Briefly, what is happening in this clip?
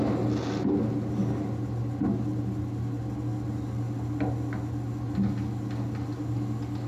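Distant fireworks going off.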